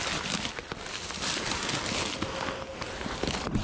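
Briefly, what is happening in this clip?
A person pushing through thick dry brush on foot: branches and dry grass scraping and rustling, with many twigs snapping and crackling underfoot in snowy leaf litter.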